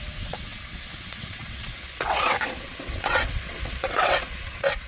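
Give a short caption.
Food sizzling in a pan while it is stirred.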